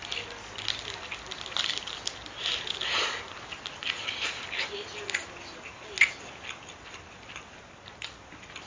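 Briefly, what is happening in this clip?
Thin plastic film wrapper of a convenience-store onigiri crinkling in short bursts of faint crackles as it is peeled off the rice ball.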